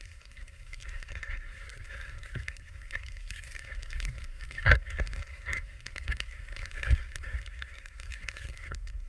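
Skis plowing through deep powder snow, a continuous crackling hiss of snow spray with wind buffeting the action camera's microphone, broken by a few sharp knocks, the loudest about halfway. The hiss drops away shortly before the end.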